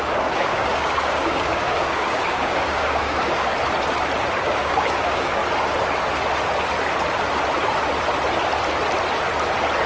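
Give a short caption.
Shallow forest brook babbling steadily as it runs over stones and small riffles.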